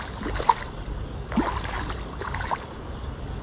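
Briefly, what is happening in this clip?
Shallow creek water splashing and sloshing as a hooked smallmouth bass is played and brought in by an angler wading in it, with scattered short sharp ticks.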